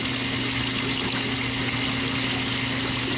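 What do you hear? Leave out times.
Koi pond water circulation running.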